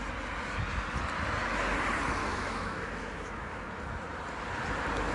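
Road traffic passing on the street: the tyre and engine noise of a car swells to a peak about two seconds in and fades, then another vehicle's noise rises near the end.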